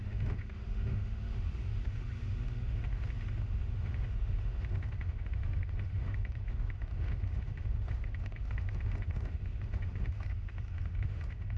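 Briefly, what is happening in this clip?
Two-wheel-drive Toyota 4Runner racing on a dirt oval, heard from inside the cab: loud engine and drivetrain rumble with constant rattling and clatter.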